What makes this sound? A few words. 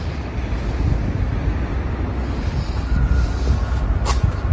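footsteps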